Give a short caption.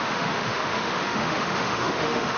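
Fast-flowing, swollen rocky creek rushing over stones close by: a loud, steady rush of water.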